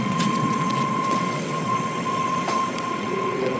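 Automated car wash machinery running: a steady rush of spraying water and motors with a constant high-pitched whine.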